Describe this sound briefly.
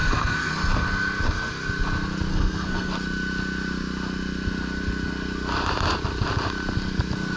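Small petrol engine of a pressure washer running steadily, with a steady high whine over it and a few bumps.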